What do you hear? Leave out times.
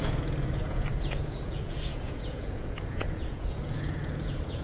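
Outdoor background noise with small birds chirping on and off and a low steady rumble, broken by a few sharp clicks.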